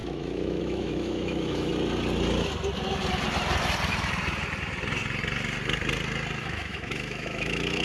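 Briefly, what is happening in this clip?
Small off-road buggy's engine revving up and easing off over and over as it is driven around a dirt track.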